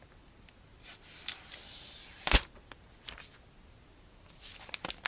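An iPad being slid out of its cardboard box and handled. There is a soft sliding rustle, then a single sharp knock about two seconds in, and a flurry of light clicks and taps near the end.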